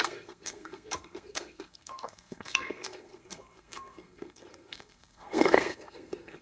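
Close-miked chewing of a mouthful of rice, with many small wet mouth clicks and smacks, after a sharp click at the start. About five and a half seconds in comes a short, louder slurp of soybean-paste stew from a spoon.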